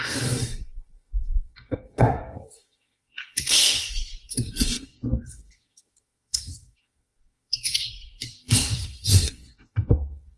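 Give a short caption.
Small magnetic balls clicking, snapping and rattling against each other as hands pull them apart and slide them around, in irregular bursts with soft low thumps.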